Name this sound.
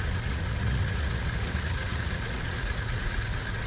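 diesel engine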